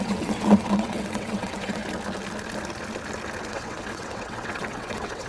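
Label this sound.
faucet water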